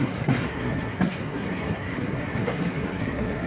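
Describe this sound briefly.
Passenger train coaches running along the track, heard from an open doorway: a steady rumble of wheels on rail.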